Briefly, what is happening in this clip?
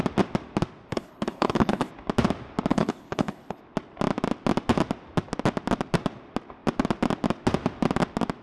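Aerial fireworks display firing a rapid, dense barrage: shells launching and bursting in quick succession, their sharp bangs overlapping almost without a break.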